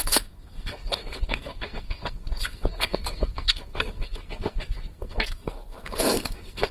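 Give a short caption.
Close-miked slurping of soupy noodles, with wet chewing and mouth clicks between slurps.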